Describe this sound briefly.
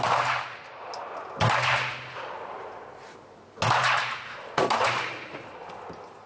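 Pistols fired by several shooters at once on an outdoor range, in an irregular, unsynchronised string of shots, some two or three in quick succession.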